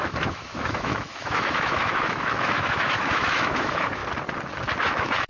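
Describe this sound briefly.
Tropical-storm wind and heavy driving rain: a loud, continuous rushing that surges and eases with the gusts, with wind buffeting the microphone.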